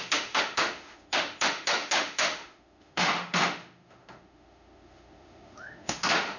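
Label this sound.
welder, die grinder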